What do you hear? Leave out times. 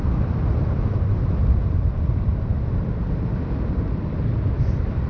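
Wind rushing over the camera microphone during a paraglider flight: a steady low rumble that holds at one level throughout.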